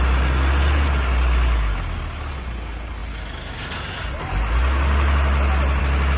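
Diesel engine of a heavily loaded truck labouring up a steep hairpin under full load, its deep exhaust drone swelling twice, each time for about two and a half seconds.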